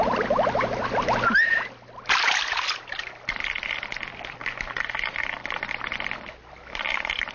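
Stream water gurgling and splashing as a small saint's statue is plunged in and lifted out, with a louder splash about two seconds in.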